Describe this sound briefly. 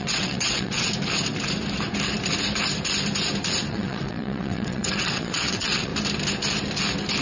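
Tint brush dabbing and stroking hair colour onto strands laid on aluminium foil.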